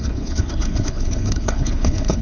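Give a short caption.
Screwdriver working a screw loose on an electric iron's thermostat bracket: a run of small, irregular metallic clicks and ticks over a low steady background rumble.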